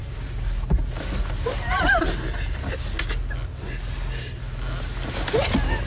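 Steady low rumble of a car's interior with the engine idling, broken by two short sharp clicks and a few brief soft vocal sounds from the people inside.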